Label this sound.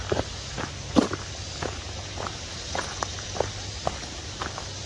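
footsteps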